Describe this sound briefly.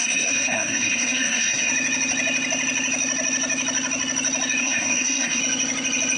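DeNZ 5 hp electric piston air compressor running, its pump clattering rapidly and evenly over a steady motor hum.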